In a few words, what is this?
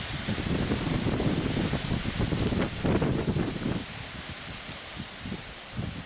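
wind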